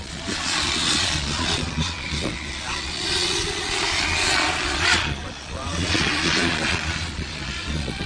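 Multirotor drone's propellers whirring in flight, a steady hum that wavers up and down in pitch.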